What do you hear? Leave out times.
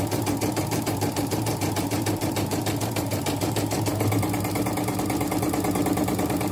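Portable computerised embroidery machine (a Yoko clone of the CNY model) stitching steadily on a test run after repair, its needle going up and down in a fast, even clatter.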